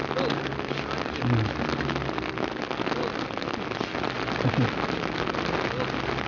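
Heavy rain falling steadily, a dense patter of countless drops on the ground and the people standing in it.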